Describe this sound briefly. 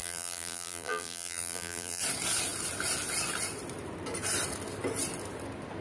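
Tadka of hot oil, mustard seeds and cumin sizzling in boiled dal in a stainless-steel pressure cooker while a steel ladle stirs and scrapes the pot.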